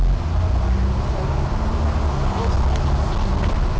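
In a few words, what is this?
bus engine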